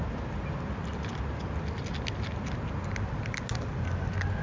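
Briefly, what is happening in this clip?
Cat crunching dry kibble.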